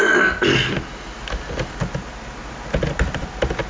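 A person clears their throat, then a scatter of computer keyboard keystrokes, most of them about three seconds in.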